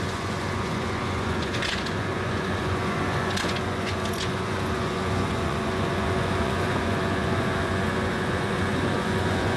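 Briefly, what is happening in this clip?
Numatic Henry Hound HHR 200 vacuum cleaner running steadily with its turbo electric power head, the brushroll sweeping over carpet covered in dirt and clumps.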